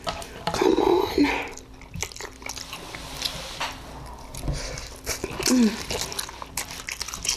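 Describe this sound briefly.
Close-miked mouth sounds of eating ramen noodles: irregular wet chewing and lip-smacking clicks, with a few short sounds that drop in pitch.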